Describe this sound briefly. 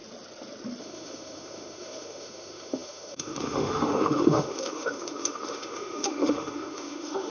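Scuba diver breathing through a regulator underwater.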